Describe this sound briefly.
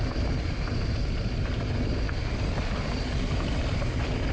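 Mountain bike rolling fast down a gravel and dirt trail: steady wind rush over the bike-mounted camera's microphone mixed with the rumble and rattle of the tyres and bike over loose stones.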